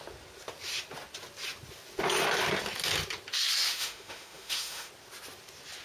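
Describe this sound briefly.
Handling noises of someone settling in to work on a workshop floor.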